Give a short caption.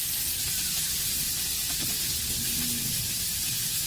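Chicken pieces sizzling in a frying pan over a wood fire: a steady frying hiss, with a few sharp clicks along the way.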